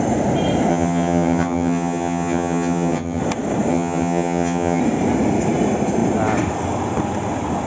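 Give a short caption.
Steady roar of a large gas burner flame under a chapati griddle, with a few light clicks from the cooking.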